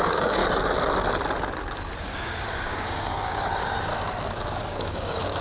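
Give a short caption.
Electric motor and propeller of a radio-controlled N250 model airplane flying a landing approach, with wind rumbling on the microphone.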